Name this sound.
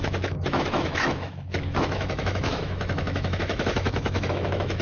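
gunfire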